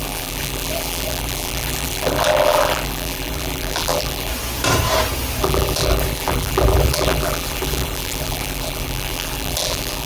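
Sesame-coated pumpkin balls deep-frying in oil in a nonstick pan, a steady low sizzle. Several sharp clicks and knocks come from about a third of the way in, as a wire skimmer is stirred through the balls and taps the pan.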